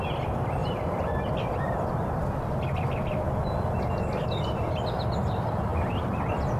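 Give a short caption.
Small songbirds chirping and singing in short, scattered calls over a steady low rush of outdoor background noise.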